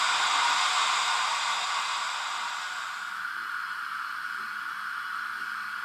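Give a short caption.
Steady steam hiss from a model BR 10 steam locomotive's sound decoder, the engine standing still.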